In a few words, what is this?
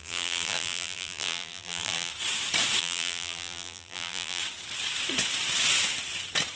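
chopping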